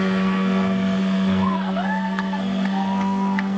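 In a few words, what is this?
motorboat engine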